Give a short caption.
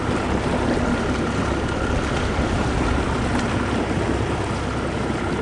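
Waterside ambience: a steady low rumble of wind on the microphone mixed with boat engine noise from the water, with a faint steady hum and a few light clicks.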